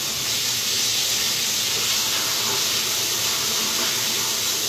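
Water running steadily from a kitchen tap, an even hiss.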